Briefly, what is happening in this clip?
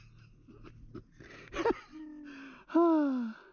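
A person breathing hard.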